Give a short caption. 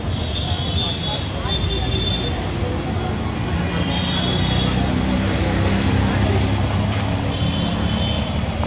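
Busy street ambience: a steady traffic rumble.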